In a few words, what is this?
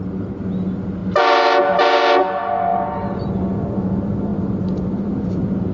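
train horn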